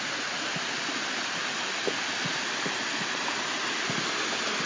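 Steady hiss of running water, with faint scattered footsteps.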